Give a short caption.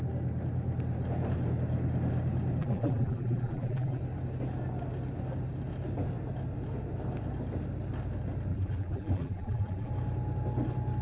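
Steady running noise of a KiHa 48 diesel railcar under way, heard from inside the coach.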